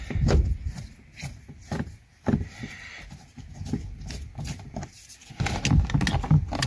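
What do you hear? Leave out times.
Phillips screwdriver turning out the screw behind a Buick Regal's plastic interior door handle: scattered small clicks and knocks of the tool and screw in the handle recess.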